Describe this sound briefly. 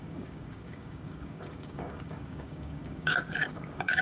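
Cats eating from ceramic and glass food bowls on a tile floor, their tongues and teeth knocking the bowls into quick runs of ringing clinks.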